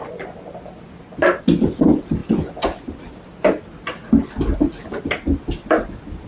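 Kittens playing with a plastic ball-track tower toy: about fifteen irregular clicks and knocks over four or five seconds, beginning about one and a half seconds in, as the balls rattle round the plastic track.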